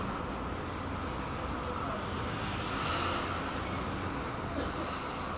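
Interior of a tram standing still: a steady low hum with the noise of road traffic passing outside, swelling briefly about halfway through.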